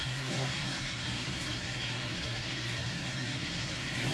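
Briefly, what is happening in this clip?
Ducati 1199 Panigale's Superquadro L-twin engine idling cold through its Termignoni exhaust, warming up after a cold start.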